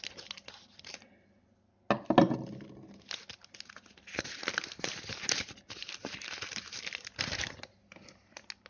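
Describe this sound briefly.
A white plastic mailing bag being torn open and crinkled by hand, in several long stretches of tearing and rustling with short pauses between.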